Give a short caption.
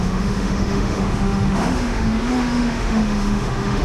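Honda Civic Type R (EP3) race car's 2.0-litre four-cylinder engine running hard at racing speed. It holds high revs.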